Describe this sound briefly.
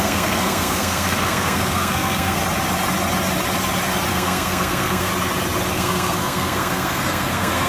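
Kubota DC-108X combine harvester's diesel engine running steadily.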